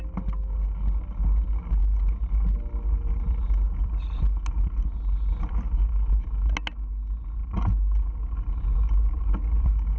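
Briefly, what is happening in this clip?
Mountain bike riding over a dirt trail: heavy wind buffeting the camera microphone with tyre and trail noise, and several sharp rattles and knocks as the bike hits bumps.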